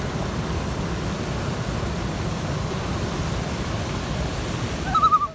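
Steady rush of river water pouring through rapids and over a waterfall, with wind buffeting the microphone. Near the end a short high warbling chirp, then the sound fades out.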